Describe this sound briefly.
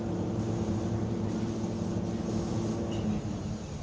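Steady machine drone with a strong low hum from the spray-finishing equipment, overlaid several times by the hiss of a paint spray gun spraying in short passes.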